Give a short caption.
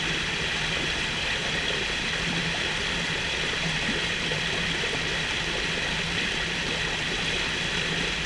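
Mountain stream rushing over rocks and small cascades.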